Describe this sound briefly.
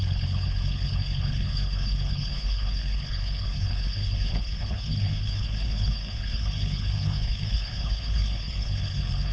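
Off-road jeep's engine running steadily as it crawls over a rough dirt track, with a few sharp knocks from the bumps.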